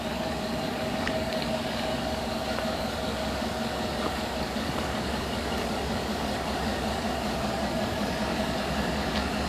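Chevrolet Tahoe's V8 engine idling steadily.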